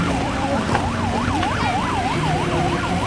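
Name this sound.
siren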